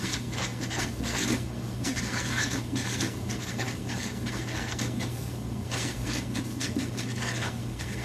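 Felt-tip marker writing on a paper chart: faint, quick scratching strokes in bursts with short pauses, over a steady low hum.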